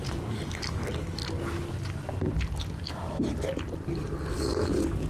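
Two people eating rice and broccoli-potato curry by hand: chewing and wet mouth smacks, heard as scattered short clicks throughout.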